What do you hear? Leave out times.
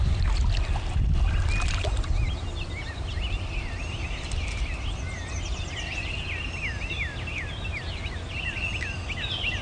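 Outdoor birdsong: many birds chirping and singing in quick, repeated short notes throughout.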